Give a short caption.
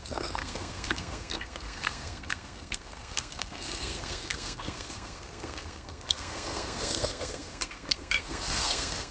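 Close-miked eating of seafood stew: chewing and smacking with many short crunchy clicks scattered throughout, over a steady low rumble.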